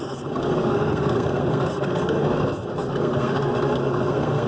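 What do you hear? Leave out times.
Drill press spinning a 2-inch flexible pad sander, its sandpaper rasping against the outside of a hand-held wooden bowl over a steady motor hum. The sanding noise swells and eases as the bowl is pressed and turned against the pad.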